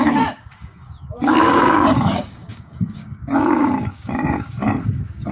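Female dromedary camel calling as she is pulled up into the back of a truck. A long call ends just after the start, a second long call comes about one and a half seconds in, and a run of four shorter calls follows in the second half.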